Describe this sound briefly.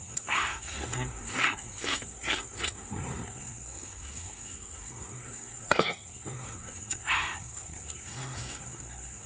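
A steady, high-pitched insect drone, typical of crickets, runs throughout, with irregular short wet crunches and slurps of a man biting and chewing fresh pineapple close to the microphone.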